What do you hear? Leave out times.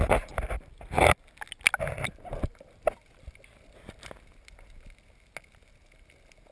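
Water heard underwater through a camera housing: faint gurgling with scattered small clicks.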